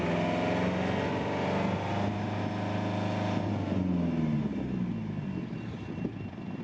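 Boat's turbo diesel engine revved up, held at higher revs for a few seconds, then brought back down to idle about four seconds in.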